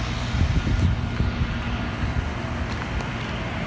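City street traffic: car engines running with a steady low rumble and hum, a little louder for a moment about a second in.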